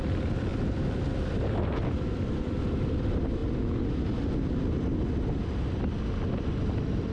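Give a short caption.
Motorcycle cruising at a steady speed on the open road: the engine hums evenly under heavy wind rumble on the bike-mounted microphone.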